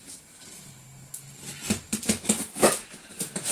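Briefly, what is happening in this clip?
A large cardboard shipping box scraping and sliding as it is shifted and laid down.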